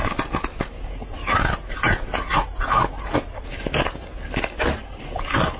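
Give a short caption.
Carbonated ice being bitten and chewed: a dense, irregular run of sharp crunches and crackles.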